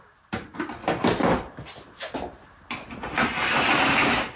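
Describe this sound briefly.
Irregular knocks, clicks and rustles of a canister vacuum cleaner being handled and set up while its motor is off.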